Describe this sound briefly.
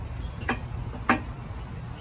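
A steady low rumble of wind outdoors.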